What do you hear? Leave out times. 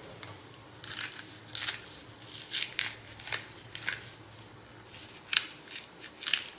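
Raw green plantain peel being pulled off by gloved hands: faint, irregular crisp snaps and crackles as the thick skin tears away from the fruit.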